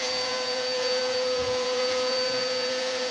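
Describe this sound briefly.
Industrial vacuum cleaner running steadily with a high whine while it sucks up shredded paper through its hose, with a few faint ticks.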